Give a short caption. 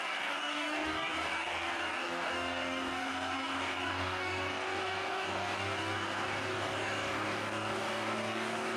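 Ford Super Duty pickup's turbo-diesel engine running and revving up for a burnout.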